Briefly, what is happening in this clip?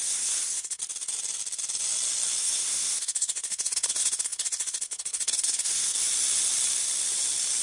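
A rattlesnake shaking its tail rattle in a continuous dry buzz, the snake's warning signal.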